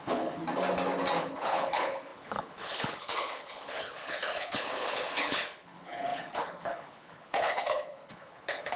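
Hand tools and steel parts clinking and clattering as the trike's pedal and axle hardware are fitted. The clinks come thick and fast, with short metallic rings, and ease off for a couple of seconds about five and a half seconds in before starting again.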